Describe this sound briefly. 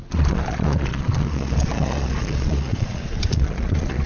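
A YT Jeffsy mountain bike ridden fast down a dirt woodland singletrack: a constant rumble of tyres on dirt and a rattling frame and chain, with wind buffeting the microphone.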